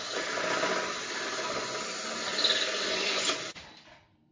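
A 7/8-inch hole saw on a power drill cutting steadily into a steel door frame. The drill stops about three and a half seconds in, once the hole is cut through.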